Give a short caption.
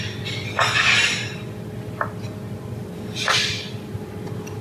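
Kitchen knife cutting dragon fruit on a plastic cutting board.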